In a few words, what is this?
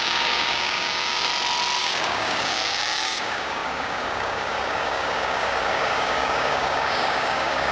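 vehicle engine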